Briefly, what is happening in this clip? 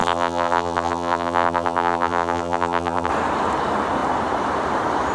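Steam locomotive moving slowly toward the listener, giving a steady hiss with no distinct exhaust beats.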